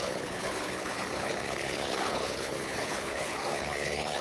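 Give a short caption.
Motorcycle riding laps around the inside of a vertical wooden wall-of-death drum.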